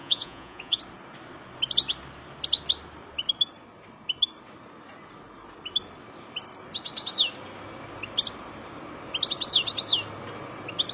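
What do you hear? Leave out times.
Caged European goldfinch singing: a run of quick, high chirps and twitters broken by several louder trilled bursts.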